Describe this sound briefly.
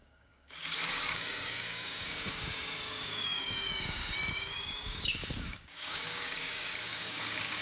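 Cordless drill boring pocket holes through a 2x4 in a Kreg pocket-hole jig: two long runs of a high motor whine.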